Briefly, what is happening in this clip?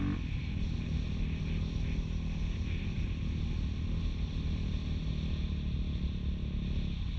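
Beta 500 dual-sport's single-cylinder four-stroke engine running through an FMF 4.1 muffler under way.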